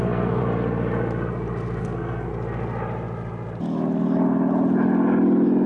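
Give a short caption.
A Noorduyn Harvard IIB's Pratt & Whitney R-1340 Wasp radial engine and propeller in flight during an aerobatic display.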